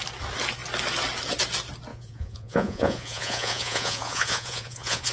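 Crinkling of plastic-wrapped snack cakes being handled and dropped into a plastic basket among bags of chips, with two sharp knocks close together about three seconds in.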